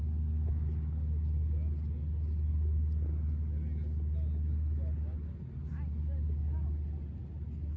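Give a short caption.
A steady low engine hum runs throughout, with faint voices of people in the background.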